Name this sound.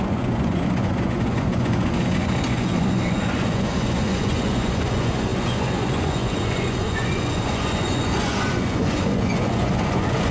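passenger train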